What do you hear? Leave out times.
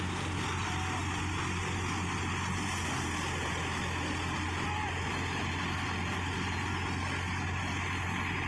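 A tractor's diesel engine running steadily under load, driving a wheat thresher through its PTO shaft, with the thresher's drum and fan whirring and rushing over the pulsing engine note.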